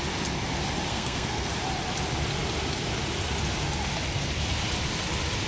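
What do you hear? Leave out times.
Steady rain falling on a wet concrete rooftop and courtyard, with individual drops pattering into puddles.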